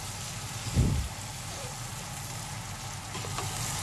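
Chopped sausages and vegetables frying in a pot, a steady sizzle, with a single dull thump about a second in.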